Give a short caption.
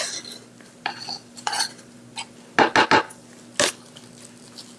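Wooden craft stick scraping and tapping against small plastic cups while scraping resin out into a mixing cup: faint scattered scrapes.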